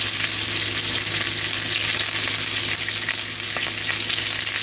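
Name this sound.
frying bacon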